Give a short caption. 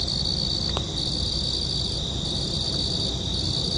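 Steady chorus of night insects, a continuous high chirring, over a faint low rumble, with a couple of faint clicks.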